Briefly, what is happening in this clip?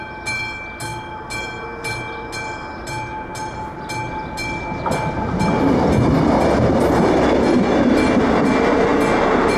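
Level crossing warning bell on AŽD 71 signals ringing in rapid, even strokes.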